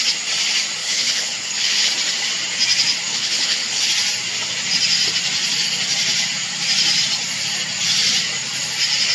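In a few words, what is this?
insects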